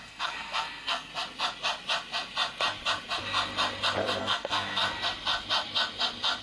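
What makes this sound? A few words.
model locomotive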